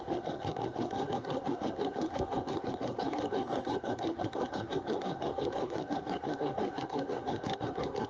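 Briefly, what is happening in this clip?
Baby Lock Ellure Plus embroidery machine stitching steadily at speed: a fast, even needle rhythm with a steady whine.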